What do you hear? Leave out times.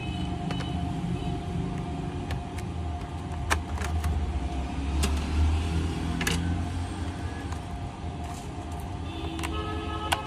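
A steady low background rumble with scattered sharp clicks and taps as a laptop's bottom panel and parts are handled.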